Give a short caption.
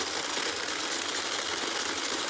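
Rival electric ice shaver running steadily, its motor whirring while the blade shaves ordinary ice cubes with a dense, rattling grind.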